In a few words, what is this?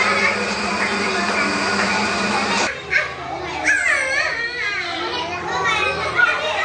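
blender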